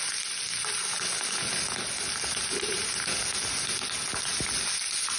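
Braising sauce sizzling in a pan of small whole fish: a steady hiss with many small crackling pops.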